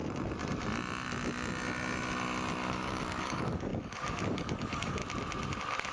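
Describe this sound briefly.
Small two-stroke mini motocross bike engines running, a KTM 50 ticking over under its rider while another mini bike pulls away.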